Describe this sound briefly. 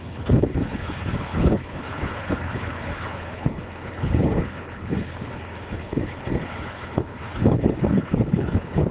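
V12 twin-turbo diesel engine of a 12-wheel ACO 600 tractor running steadily, with gusts of wind buffeting the microphone.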